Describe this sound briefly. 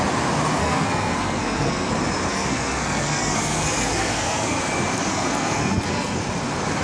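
City street traffic: buses and cars driving past, with bus engines coming and going through the steady traffic noise.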